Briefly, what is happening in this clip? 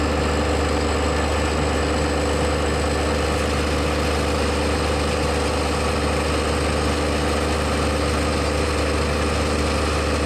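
Tractor diesel engine running steadily at constant speed, its hum unchanging in pitch and loudness.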